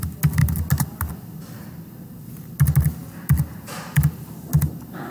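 Computer keyboard typing: a quick run of keystrokes, a pause of about a second and a half, then a handful of slower, separate keystrokes.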